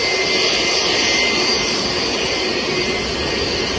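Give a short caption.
Four-engined Boeing 747 freighter taxiing: steady jet engine noise with a high turbine whine.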